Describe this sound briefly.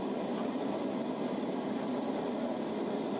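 Steady in-cabin noise of a Lockheed L-188 Electra in cruise: its four Allison 501 turboprops and the airflow give a constant, even drone with faint steady whining tones above it.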